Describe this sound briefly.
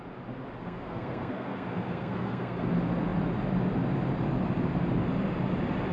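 Steady low hum of the ferry's engines inside a passenger corridor.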